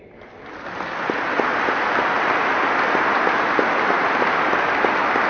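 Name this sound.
applause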